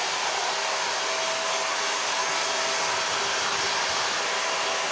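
Handheld hair dryer running steadily while drying a small white dog's fur: an even rush of air with a faint steady motor whine.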